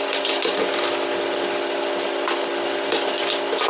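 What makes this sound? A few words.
screwdriver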